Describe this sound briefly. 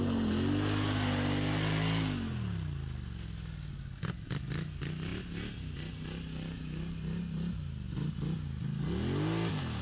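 Polaris Scrambler XP 1000 ATV's twin-cylinder engine revving up and down through several throttle surges as it is ridden through mud, the pitch rising and falling again and again. Spells of hiss and some clattering come between the revs.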